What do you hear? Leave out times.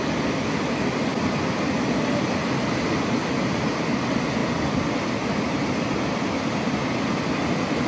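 A steady rushing background noise.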